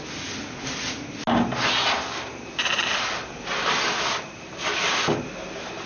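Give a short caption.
Short straw hand broom swishing and rubbing as it sweeps a window sill, in a series of uneven strokes.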